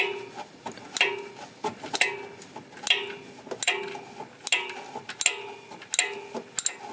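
Ratchet wrench with a 16 mm socket undoing an alternator mounting bolt, clicking once on each back-swing of the handle in a steady rhythm of about one swing a second.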